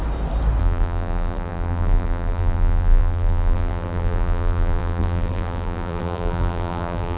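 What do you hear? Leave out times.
City road traffic: cars, vans and a double-decker bus running past, a continuous noisy hum over a heavy low rumble.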